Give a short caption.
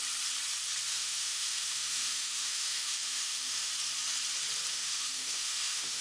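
Cubed rump steak sizzling in hot oil in a stainless steel saucepan. The sizzle starts suddenly as the meat goes into the pan and carries on steadily while it browns.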